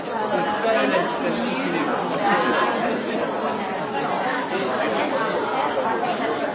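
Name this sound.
crowd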